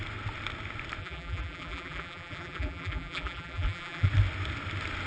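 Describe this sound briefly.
Skis running over snow with wind rushing past a helmet-mounted camera: a steady hiss over a low rumble.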